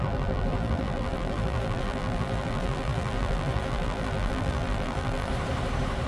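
Diesel locomotive engine idling, a steady low running sound with a faint hum.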